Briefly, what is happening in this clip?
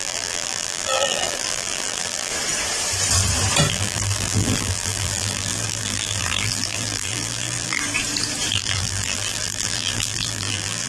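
Okra sizzling as it deep-fries in hot oil in a metal karahi, with a wire-mesh skimmer scraping and clinking against the pan as the okra is scooped out. The clinks come irregularly over the steady sizzle, a few sharper knocks standing out.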